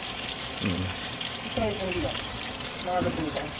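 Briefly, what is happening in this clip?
Chicken nuggets frying in shallow oil in a frying pan: a steady sizzle, with a voice heard briefly now and then over it.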